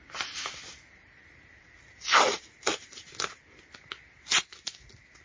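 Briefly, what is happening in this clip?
Blue painter's tape being ripped.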